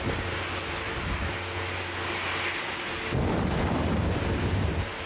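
Outdoor ambience in a snowstorm: a steady hiss over a low, even mechanical hum. From about three to four and a half seconds in, a louder rumbling gust of wind buffets the microphone.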